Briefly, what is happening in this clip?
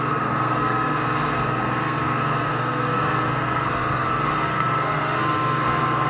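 Motorboat engine running steadily at cruising speed, with water rushing past the hull and wake.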